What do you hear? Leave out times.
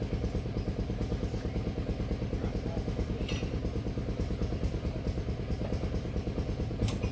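An engine running steadily at a constant speed, with a few sharp metal clinks over it.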